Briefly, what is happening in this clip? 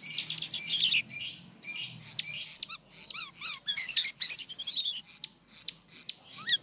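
Caged starlings, a finch-billed myna (jalak rio-rio) and a jalak kapas, singing nonstop: a continuous stream of rapid high chirps, squeaky notes and short sliding whistles.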